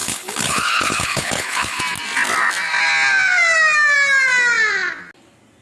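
Diwali fireworks: a ground fountain (anar) sputtering with rapid sharp cracks. Then a long whistle falls steadily in pitch for about two and a half seconds and cuts off abruptly.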